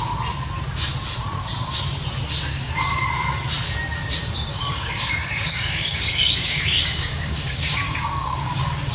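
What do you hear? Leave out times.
Forest ambience.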